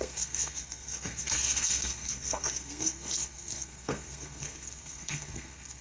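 A stack of paper flashcards being handled and squared up on a desk mat: irregular paper rustling and light taps, busiest around one and a half seconds in, with a couple of sharper taps near the end.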